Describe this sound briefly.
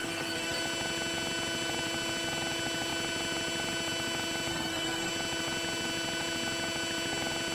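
Room tone: a steady hiss with a faint electrical hum made of several fixed tones.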